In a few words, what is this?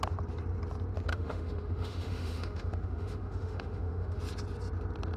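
mechanical drone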